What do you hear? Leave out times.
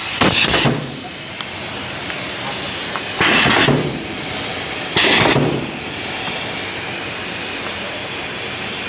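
Pneumatic cable insulation cutting machine cycling: about a dozen short bursts of air hiss at irregular intervals over a steady workshop background noise.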